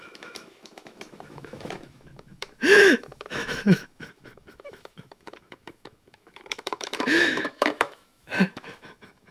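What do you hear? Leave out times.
A young man's heavy breathing: a series of breaths and gasps, several with a short voiced catch that rises and falls in pitch.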